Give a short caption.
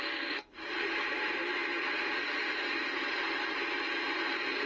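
Galaxy DX-2547 CB base station's speaker.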